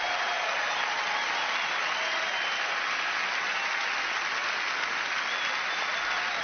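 Large theatre audience applauding steadily, with some cheering over the clapping.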